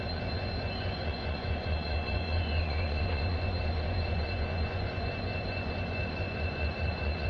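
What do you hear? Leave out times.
Low, steady rumble of a WAP-4 electric locomotive hauling a passenger train out of the station, still some way off, with a faint steady high whine above it.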